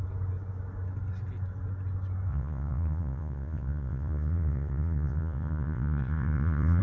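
Propeller engine of a firefighting water-bomber droning steadily as it comes in low over the lake to scoop water, growing louder toward the end.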